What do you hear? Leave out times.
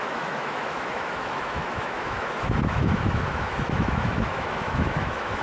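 Steady rush of river water spilling over a low stone weir.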